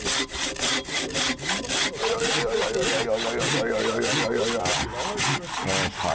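A hand saw cutting back and forth through a log in steady strokes, about three a second. Just before the end there is a sharp knock as the sawn-off piece drops.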